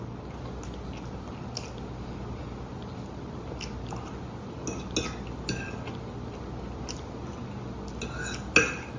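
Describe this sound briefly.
Close-up eating: chewing, with a fork clicking and scraping on a plate as food is cut.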